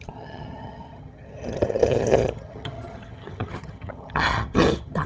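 Slurping thin buckwheat soup from a spoon, the loudest sip about two seconds in, with two short, sharp mouth noises near the end.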